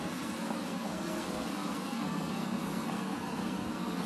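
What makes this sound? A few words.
road traffic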